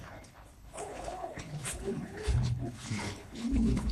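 A woman's wordless, wavering vocal sounds, animal-like and growing louder toward the end, after a brief sharp knock at the start.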